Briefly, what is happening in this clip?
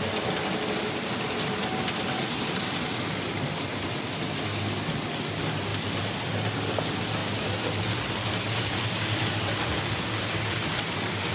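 Märklin H0 model trains running on metal M track: a steady rattle of wheels over the rails and joints, with a low hum underneath.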